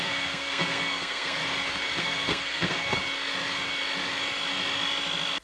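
Electric hand mixer running steadily, its beaters whipping eggs and sugar in a glass bowl; it switches off suddenly just before the end.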